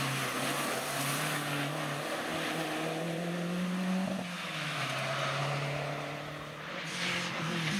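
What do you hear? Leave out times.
Historic rally cars, among them a Lancia Delta, passing one after another at stage speed. Their engines rev up and down through gear changes and braking, with the note sweeping down and back up several times.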